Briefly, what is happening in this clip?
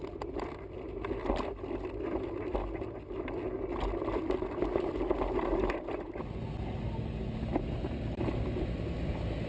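Rattle and wind noise as a bike rides over a rough track.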